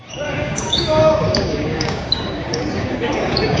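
Basketball game sound in a gymnasium: a ball bouncing on the hardwood court, short high squeaks, and spectators' voices talking and calling out in the bleachers.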